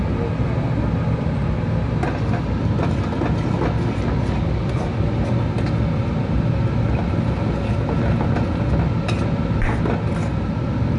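A steel ladle stirring in a granite-coated kadai, clinking and scraping against the pan a few times, the loudest knock about nine and a half seconds in with a brief ring, over a steady rumbling background noise.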